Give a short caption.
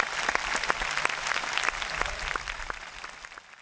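Audience applauding at the close of a string ensemble's performance, many hands clapping at once.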